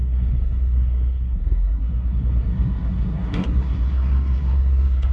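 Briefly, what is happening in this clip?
Dump truck's engine running steadily, with a few knocks and clatters.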